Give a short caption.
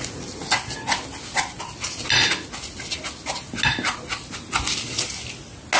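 Small knife scraping and trimming dirt off a wild bolete mushroom over a porcelain plate: scattered soft scrapes and light clicks, with occasional taps on the plate.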